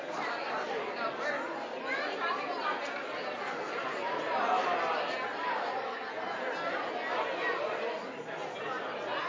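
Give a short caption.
A congregation's chatter: many people talking at once in overlapping conversations, no single voice standing out, carrying in a large room.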